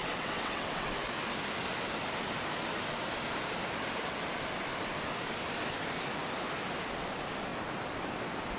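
Steady, even rush of hot-spring water cascading down a rock face.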